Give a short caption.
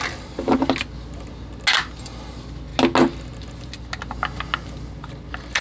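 Small clear plastic food cup handled and pried at by hand.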